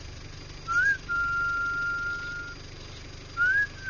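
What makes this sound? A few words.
whistle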